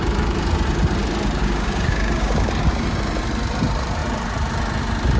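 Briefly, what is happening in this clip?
Mercedes-Benz Actros 2548 tractor unit's 12.8-litre straight-six diesel idling steadily.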